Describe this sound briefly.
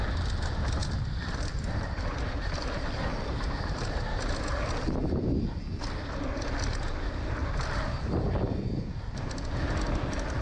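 Wind rushing over the camera microphone and tyres running on hard-packed dirt as a downhill mountain bike descends a jump trail at speed, with the bike rattling over the rough ground.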